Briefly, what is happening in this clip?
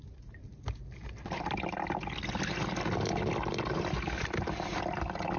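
Water poured and splashed while washing things by hand, with clicks and scrapes of handling and a low steady rumble underneath.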